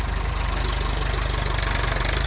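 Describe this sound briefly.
Renault 70-34 tractor's Perkins diesel engine running steadily while hauling straw bales.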